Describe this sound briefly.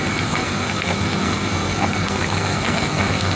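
Pot of rice in tomato broth at a rolling boil.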